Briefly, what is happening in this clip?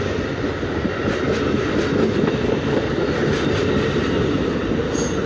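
Amtrak passenger train passing close by at speed.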